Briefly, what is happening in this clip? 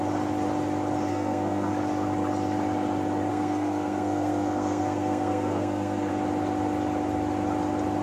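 Aquarium pumps running in a fish room: a steady hum with a few fixed pitches, under a soft hiss of moving water.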